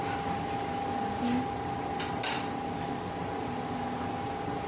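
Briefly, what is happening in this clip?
A few light clinks of dishes and utensils.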